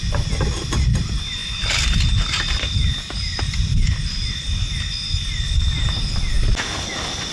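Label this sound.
insects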